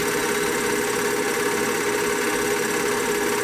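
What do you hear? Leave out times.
Steady mechanical hum of a film projector running, with a constant pitch and even hiss.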